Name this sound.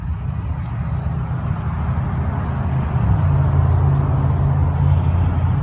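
motor hum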